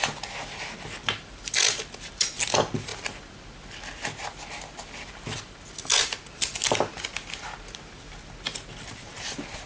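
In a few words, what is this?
adhesive tape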